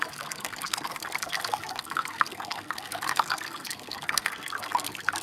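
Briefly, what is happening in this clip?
Shallow brook babbling over its bed, a steady, even run of small gurgles and trickles.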